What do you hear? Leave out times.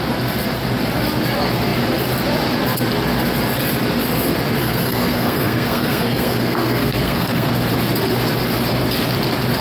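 Shopping cart rolling over a concrete store floor amid a steady low hum of warehouse-store background noise.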